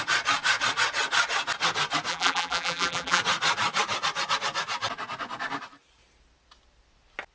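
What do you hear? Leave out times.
A tenon saw cutting through wood in two long runs of quick, even strokes. Before them comes a burst of short, sharp strokes from a marking knife scored along a square.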